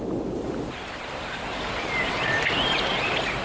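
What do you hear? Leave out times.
Muffled, low water noise.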